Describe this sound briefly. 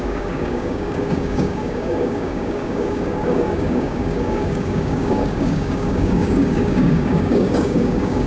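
Train rolling through a station, heard from on board: a steady rumble and hum of the running train.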